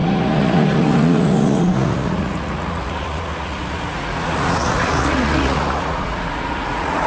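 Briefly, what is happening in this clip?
Road traffic, with cars driving past.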